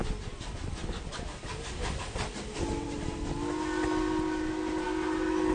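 Steam whistle of Strasburg Rail Road No. 89, a 2-6-0 steam locomotive, blowing one long steady blast from about halfway through. Under it runs the rumble and clatter of the passenger coach rolling on the rails.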